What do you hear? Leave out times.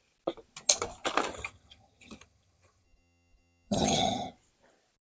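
Handling noise from hands working under a bicycle saddle to fit an alarm unit.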